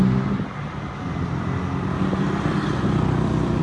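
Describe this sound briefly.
Diesel engines of heavy tractor trucks hauling lowboy trailers, running and pulling away slowly.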